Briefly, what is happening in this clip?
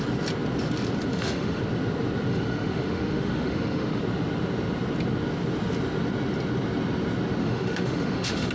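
Steady hum inside a parked car's cabin, with scattered light clicks and rustles of plastic forks, a sauce cup and a paper food wrapper as wings are eaten.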